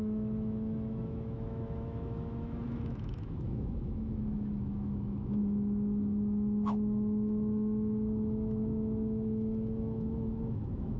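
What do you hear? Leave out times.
Mazda RX-8's two-rotor Wankel rotary engine, heard from inside the cabin, pulling hard on track. Its pitch climbs slowly through long stretches in each gear and drops suddenly at the upshifts. Several sharp clicks come through over it.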